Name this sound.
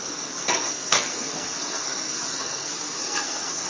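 spoon on pot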